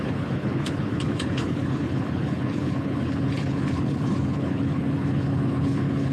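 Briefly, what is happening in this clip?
Heavy truck's diesel engine running steadily on the road, with tyre and road noise and a hum that shifts slightly in pitch.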